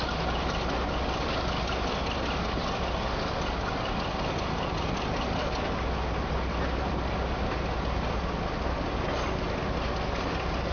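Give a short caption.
Diesel locomotive engines idling steadily close by, with a constant low hum.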